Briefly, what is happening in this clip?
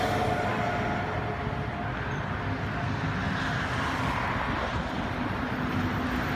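Steady low rumble of motor vehicle noise.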